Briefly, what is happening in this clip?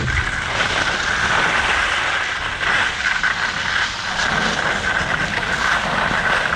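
Wind rushing over the microphone of a camera carried down a ski slope at speed.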